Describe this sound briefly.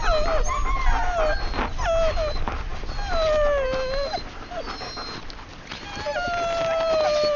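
A team of Siberian husky sled dogs whining and howling while being harnessed: the excited noise of dogs eager to run. Many high, gliding calls overlap throughout.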